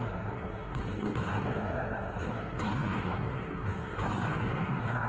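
Volleyball game: several sharp thuds about a second apart as the ball is hit and bounces on the court floor, with players' voices calling out near the end.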